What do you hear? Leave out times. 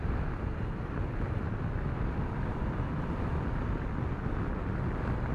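Riding at speed on an MV Agusta Turismo Veloce 800: a steady rush of wind buffeting the microphone, with the bike's 800 cc three-cylinder engine running underneath. The rider puts the heavy wind down to sitting upright behind the stock windscreen.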